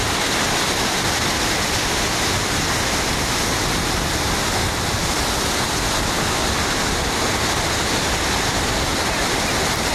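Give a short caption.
Lake Michigan surf breaking steadily on a sandy beach, with wind buffeting the microphone.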